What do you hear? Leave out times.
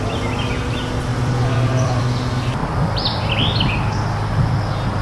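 Outdoor woodland ambience.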